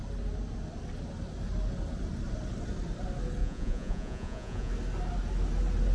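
Street traffic rumble, low and steady, swelling about five and a half seconds in as a car drives past on the road ahead.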